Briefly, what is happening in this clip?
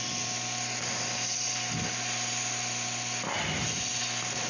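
Hakko FR-801 hot air rework station blowing a steady hiss of hot air onto a circuit board, with a steady hum underneath. This strong airflow noise is what a powerful hot air station should make. Three brief taps.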